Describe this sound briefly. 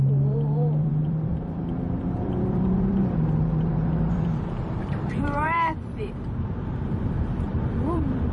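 Tuned BMW M235i's turbocharged straight-six accelerating hard.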